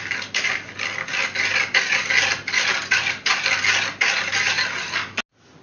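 A wire whisk beating a milk mixture in an aluminium bowl, its metal wires rattling and scraping against the bowl in rapid, uneven strokes. The whisking cuts off suddenly near the end.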